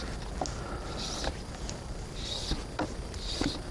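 Fly line being stripped in by hand on the retrieve: a soft swish of line through the fingers and rod guides about once a second, with a few sharp clicks of line and tackle handling, the loudest about three seconds in.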